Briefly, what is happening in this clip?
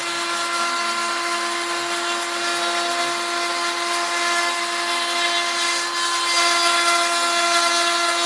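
Homemade CNC router's spindle running with a steady high whine as it cuts the outer surface of an RC airplane wing.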